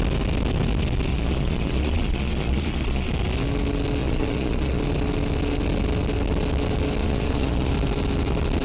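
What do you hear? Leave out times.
Electric motor and propeller of an FPV model aircraft, a steady hum over a heavy rush of wind.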